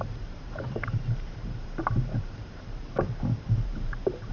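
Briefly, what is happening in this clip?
Water lapping and slapping against the hull of a Hobie Adventure Island sailing kayak.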